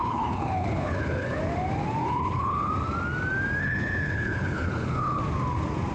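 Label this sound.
ambulance siren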